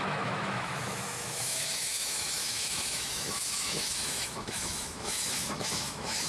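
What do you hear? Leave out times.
Miniature live-steam locomotive hissing steam.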